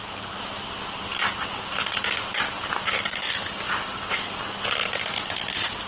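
Morakniv 106 carving knife slicing fresh maple in a series of short, crisp paring cuts, starting about a second in and coming in bunches of quick strokes.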